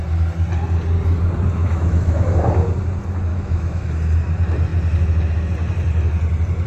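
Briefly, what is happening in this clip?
A steady low engine-like hum, as of a motor vehicle or machine running.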